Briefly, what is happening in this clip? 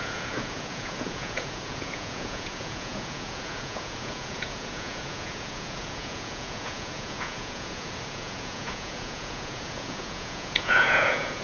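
Steady hiss of a small room picked up by a webcam microphone.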